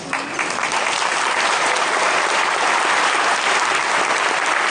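Audience applauding: the clapping swells within the first second, then holds steady as a dense patter of many hands.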